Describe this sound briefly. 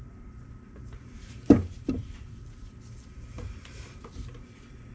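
A few sharp knocks and clatters from a plastic pitcher and spatula being handled and set against a wooden board.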